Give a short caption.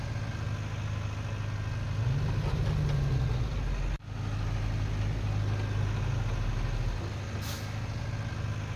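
Heavy diesel engines of earthmoving machines running steadily, the engine note rising and falling a few times.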